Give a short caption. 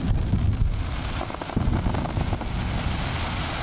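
Aerial fireworks.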